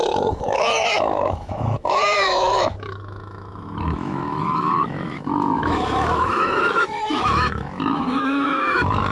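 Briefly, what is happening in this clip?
Domestic pigs grunting and squealing almost without a break.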